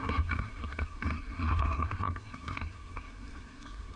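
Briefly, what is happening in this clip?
Low rumble of wind and handling noise on a walking person's action camera.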